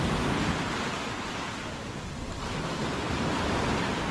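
Black Sea surf washing onto the beach, the noise swelling at the start, easing about two seconds in and building again toward the end.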